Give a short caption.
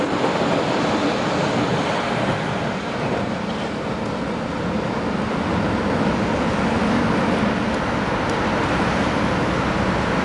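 Berlin U-Bahn class IK electric train pulling out of the station.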